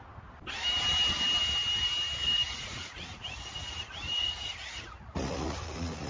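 A power tool's motor starts suddenly with a high, steady whine. Its pitch dips and comes back up several times as it is eased off and revved again. It cuts off abruptly, and a lower, engine-like drone takes over near the end.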